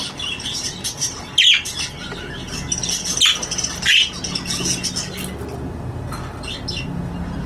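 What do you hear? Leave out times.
Pet budgerigars chattering and warbling with a continuous fast twitter and clicks.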